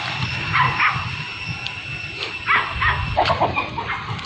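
A few short animal calls, scattered through the first three seconds or so, then two sharp knocks near the end.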